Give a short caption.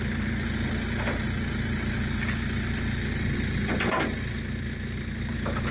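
An engine idling steadily with a low, even hum.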